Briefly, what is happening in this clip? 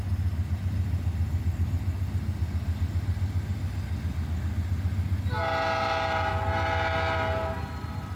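CSX freight train's diesel locomotives rumbling steadily as the train rolls past, with the lead locomotive's multi-chime air horn sounding four blasts, the third one short. The long, long, short, long pattern is the standard warning signal for a grade crossing.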